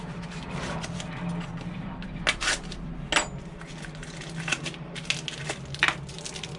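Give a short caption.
Blister-card pack of metal epoxy putty being opened and handled by hand: plastic crinkling and rustling with a series of sharp clicks and small knocks on the workbench, over a steady low hum.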